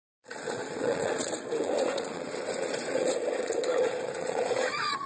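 Small hands rummaging through snack crackers in a stainless-steel bowl: a steady crackling scrape with many small clicks. Near the end a short, high child's voice slides downward.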